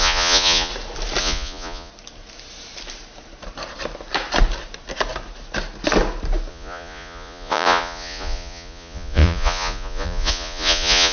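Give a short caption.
Foil-wrapped Panini Prizm football card packs crinkling and rustling as they are handled and pulled out of their cardboard hobby box, with the box and its cardboard insert scraping and knocking. The crinkling comes in irregular bursts with occasional sharp knocks.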